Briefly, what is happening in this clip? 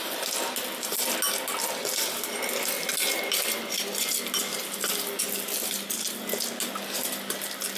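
Wooden spoon stirring a wet bread dough in a glass mixing bowl, with frequent sharp clicks and knocks of the spoon against the glass.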